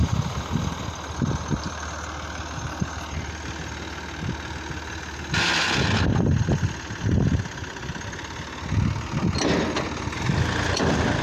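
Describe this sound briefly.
Massey Ferguson 240 tractor's three-cylinder diesel running at idle while it powers the hydraulic tipper of a trolley dumping a load of soil.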